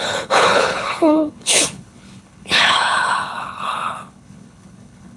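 A person's breathing and small voice sounds close to a phone microphone. There are short sharp breaths and a brief voiced sound with falling pitch in the first two seconds, then a longer breathy exhale like a sigh. Quiet follows from about four and a half seconds in.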